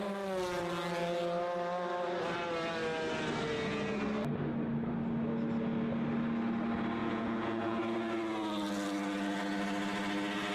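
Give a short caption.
Racing-car engines at high revs.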